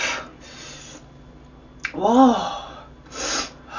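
A woman's sharp, hissing breaths in and out through the mouth, with a brief voiced 'mm' rising and falling about two seconds in: a reaction to the heat of very spicy chicken feet.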